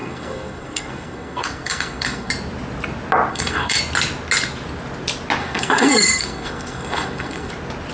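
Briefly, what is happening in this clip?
Metal spoons clinking and scraping against small glass bowls and plates as food is scooped up, in scattered short clinks.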